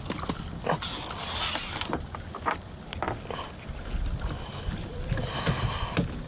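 Handling noise on a small fishing boat: scattered knocks and clicks of gear and feet against the hull and deck, with a short rushing hiss, like water or a splash, about a second in.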